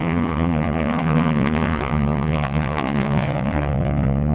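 North American Harvard trainers flying past, their Pratt & Whitney R-1340 Wasp radial engines and propellers giving a loud, steady, buzzy drone.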